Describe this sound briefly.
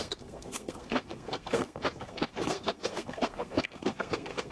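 Close-miked slurping and chewing of enoki mushrooms in chilli oil: a dense, continuous run of wet smacks and clicks.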